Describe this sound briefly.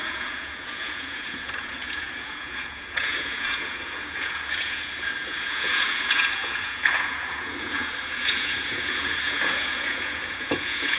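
Ice hockey practice sounds.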